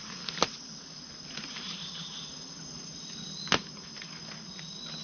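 A night-time jungle insect chorus with steady high-pitched trilling, and a second, lower trill joining a little past halfway. Two sharp clicks sound through it, about half a second in and just before four seconds.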